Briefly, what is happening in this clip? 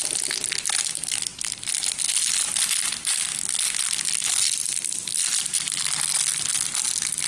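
Thin clear plastic candy bag being crinkled and pulled open by hand.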